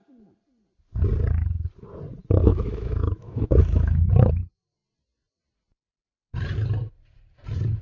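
Deep animal roars in several bursts: a longer run of roars in the first half and two short ones near the end, with silent gaps between them.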